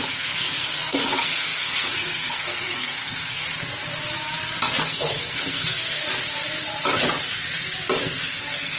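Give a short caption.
Boiled macaroni and vegetables sizzling in oil in an aluminium kadhai while a spatula stirs them.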